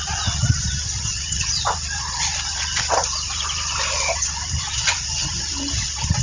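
Chickens clucking and birds chirping now and then over a steady low rumble.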